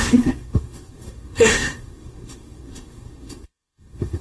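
Newspaper rustling twice briefly as it is moved over a cockatiel, with a few faint ticks.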